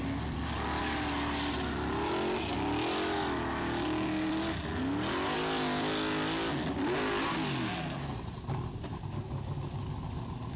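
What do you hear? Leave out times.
Formula offroad buggy's V8 engine running loud and steady.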